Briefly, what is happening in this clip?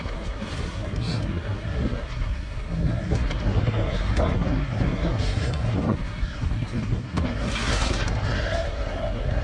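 Mountain bike ridden over a dirt and sand trail, heard from a handlebar-mounted camera: steady wind rumble on the microphone with tyre noise and scattered rattles and knocks as the bike goes over bumps.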